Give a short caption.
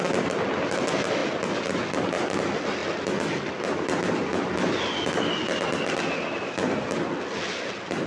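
Fireworks display going off in a dense, continuous barrage of bangs and crackles.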